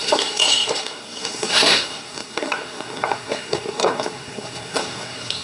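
Small plastic pipe pieces clicking and clattering as they are handled and set down, in scattered irregular knocks, with a short crinkle of a plastic bag about one and a half seconds in.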